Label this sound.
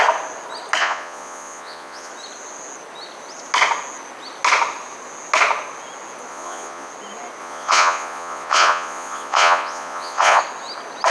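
felling wedge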